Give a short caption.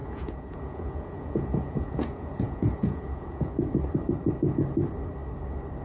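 Plastic clicking and clacking of a stickerless 3x3 speed cube being turned quickly by hand, coming in bursts of rapid turns separated by short pauses.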